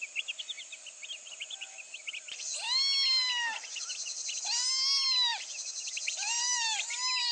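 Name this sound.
kitten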